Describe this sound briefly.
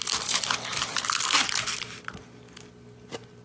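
Foil Pokémon card booster pack being torn open by hand.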